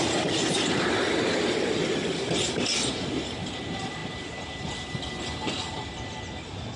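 A train running by on the track, its wheels knocking over rail joints a few times, loudest near two and a half seconds in. The running noise fades steadily as the train moves away.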